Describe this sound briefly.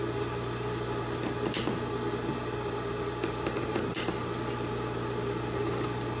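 Fabric shears cutting cotton fabric.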